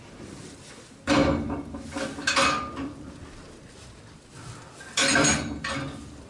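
Steel livestock pen gates clanking and rattling three times, each knock ringing on briefly, as a cow is pushed into the pen.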